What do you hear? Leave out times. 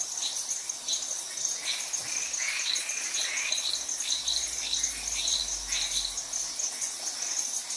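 Rural night chorus: crickets keep up a steady high trill throughout.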